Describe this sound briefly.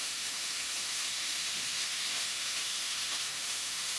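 Diced chicken, onion and corn sizzling steadily in a frying pan while being stir-fried.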